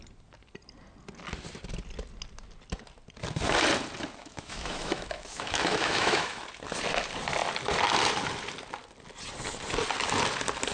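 Cereal packaging crinkling and rustling as it is handled, in several bouts, the loudest about three and a half seconds in.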